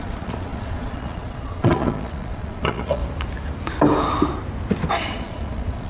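A few sharp knocks and clinks of a soup bowl being set down and handled on a wooden desk, about a second apart. The loudest comes about three and a half seconds in and rings briefly.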